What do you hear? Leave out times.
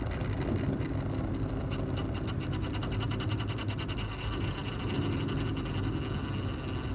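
Small motorized rotating display stand turning, with a faint steady motor hum and a rapid, even ticking from its drive.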